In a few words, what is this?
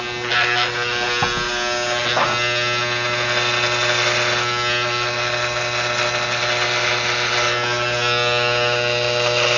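electric shaver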